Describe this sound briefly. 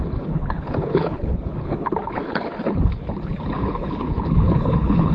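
Paddle strokes on a stand-up paddleboard: the blade dips and pulls through lake water with irregular splashes, and water laps against the board.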